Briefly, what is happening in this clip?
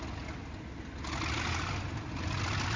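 A train of railhead-treatment tank wagons rumbling past behind Class 20 diesel locomotives.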